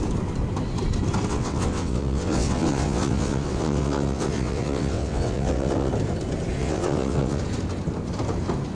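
Feral pigeons arriving and landing, with sharp wingbeats from about two and a half seconds in and again near the middle, and some cooing.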